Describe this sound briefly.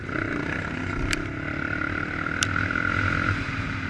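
Sport ATV engine running on a dirt track, the throttle opening and easing off in swells, heard from a helmet-mounted camera.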